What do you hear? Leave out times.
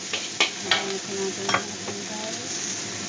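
Diced ham, shrimp and mixed vegetables sizzling in a hot wok while a metal spatula stir-fries them, its edge clicking and scraping against the wok over and over.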